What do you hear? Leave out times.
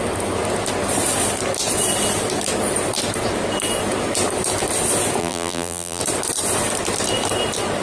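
Broken slate pencil pieces being crushed and ground with a pestle in a bowl and squeezed by hand.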